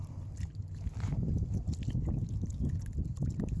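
Muddy water and sand sloshing around in a plastic gold pan as it is shaken vigorously back and forth to liquefy the material, an irregular churning sound with no steady rhythm.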